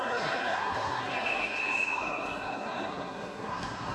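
Voices echoing in a large sports hall, with a faint steady high-pitched tone held for about two and a half seconds from about a second in.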